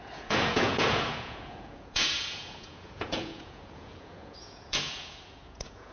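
Sharp metallic clanks as a propshaft and its universal-joint parts are handled in a steel bench vise and set down on a metal workbench, each clank ringing out. Three come in quick succession about half a second in, then single ones follow at intervals, the loudest two near the middle and towards the end.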